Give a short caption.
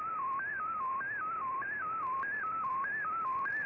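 Fldigi MFSK picture signal from an Icom IC-R8600 shortwave receiver.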